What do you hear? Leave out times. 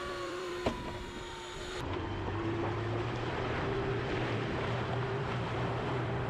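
Fishing boat's engine droning steadily at sea, with wind and water noise.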